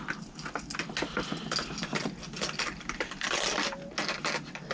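Irregular small clicks and ticks of metal being handled: the treble hooks and split rings of a crankbait being worked off to change the hooks, with a louder cluster of clicks about three and a half seconds in.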